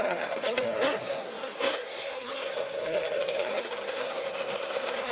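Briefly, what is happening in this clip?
Two-stroke drag-racing quad engines with expansion chambers, revving repeatedly with the pitch rising and falling.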